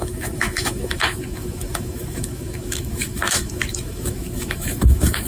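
A cat biting and chewing a small toy mouse, with scattered faint clicks and crackles of teeth on the toy, then two dull thumps near the end.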